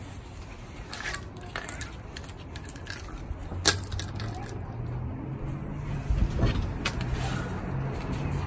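Loose steel lug nuts clinking by hand against each other and the concrete, a series of sharp separate metallic clicks, then a dull thump about six seconds in as the car's wheel comes off the hub.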